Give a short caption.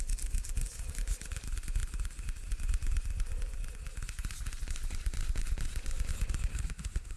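Hand sounds made right up at a microphone: fingers and palms rubbing and fidgeting together, a dense crackly rustle with a heavy low rumble from the close miking.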